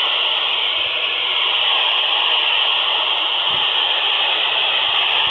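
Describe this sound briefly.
Steady hiss of FM static from an Alinco handheld radio's speaker, tuned to the IO-86 satellite voice repeater with no station talking.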